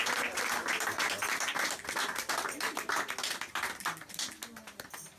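A small audience applauding by hand, the claps thinning out and dying away over the last second or so.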